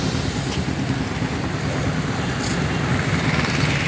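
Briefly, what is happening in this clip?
Wind buffeting a phone microphone: a steady, low rumbling noise with no distinct pitch.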